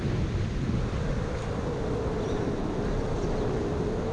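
Wind buffeting the action-camera microphone over waves and surf. A steady hum comes in about a second in and holds on.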